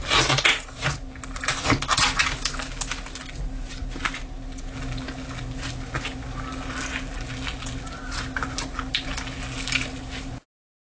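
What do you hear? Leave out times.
White glue slime mixed with Model Magic clay being kneaded, pressed and stretched by hand: wet squishing with irregular sharp clicks and pops from trapped air.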